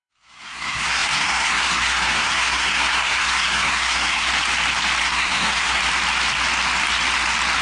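Audience applauding, fading in about half a second in and then holding steady.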